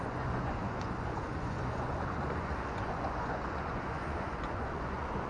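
Steady city street traffic noise from cars and trams, with a low engine hum that fades out about one and a half seconds in.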